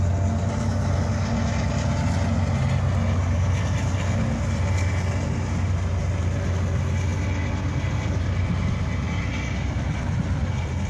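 Freight train rolling past at close range: a steady, loud low rumble of the locomotive and cars on the rails, with a faint high squeal coming and going from about the middle on.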